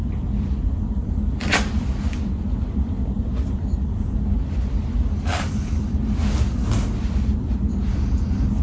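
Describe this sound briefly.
Steady low rumble with a few scattered light knocks and clicks as young cedar trees are shifted about in a bonsai pot.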